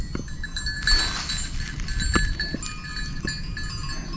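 Metal bells worn by a herd of grazing goats, clinking and ringing irregularly as the animals move.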